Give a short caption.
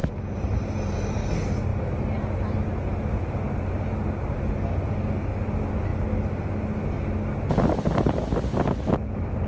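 A ferry's engine runs with a steady low hum under the rush of wind and water as the boat moves across open harbour water, with wind buffeting the microphone.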